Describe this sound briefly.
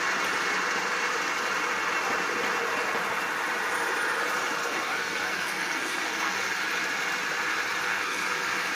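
Motor-driven fruit juice extractor running steadily while watermelon pieces are fed in and crushed, with a loud, even mechanical noise.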